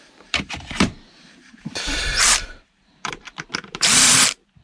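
Electric drill-driver running in two short bursts about two seconds apart, backing out screws. Clicks and knocks of handling come before and between the bursts.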